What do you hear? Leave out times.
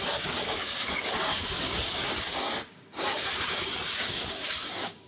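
Compressed air blasting metal swarf off a lathe's cross slide and the freshly tapped part: a long hiss, a brief break.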